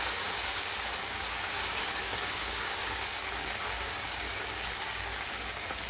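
Cooking liquid from pressure-cooked chicken being poured into a very hot pan of coconut oil and browned onions, sizzling and bubbling hard, the sizzle slowly dying down as the liquid heats.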